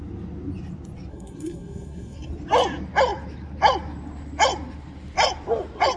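Dog barking: a run of about eight short barks, starting about two and a half seconds in, over a steady low rumble.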